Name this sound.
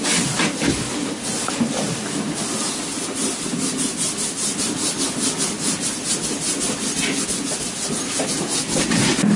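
hands rubbing skin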